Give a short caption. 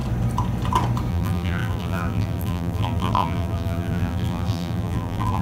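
Basset hound puppy nibbling and licking at its own hind leg: soft, irregular wet mouth clicks over a steady low hum.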